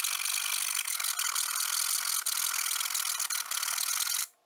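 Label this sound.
metal file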